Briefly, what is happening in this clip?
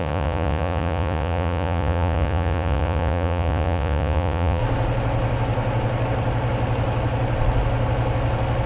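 Small airbrush air compressor running with a steady, even motor hum: a low drone with a few fainter steady tones above it.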